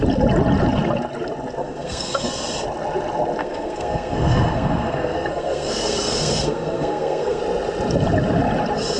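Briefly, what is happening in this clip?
A scuba diver breathing through a regulator underwater.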